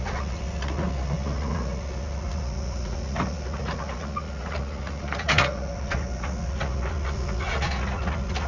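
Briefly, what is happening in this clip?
Heavy diesel machinery running steadily at a low hum.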